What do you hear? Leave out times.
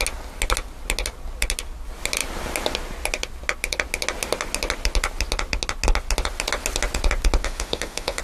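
Fingernails tapping and clicking on a small plastic eyeshadow compact.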